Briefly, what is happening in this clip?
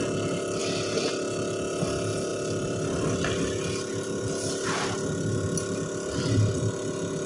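Small DC water pump running with a steady hum while water trickles into a stainless steel sink drain, with a few faint clicks.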